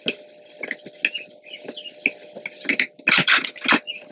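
Small metal clicks and scrapes of a thread tap and its T-handle being worked in a bike's steerer tube, sparse at first, then a cluster of louder knocks about three seconds in.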